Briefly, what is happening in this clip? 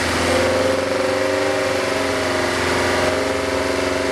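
Vintage sports car's engine running for a static noise test.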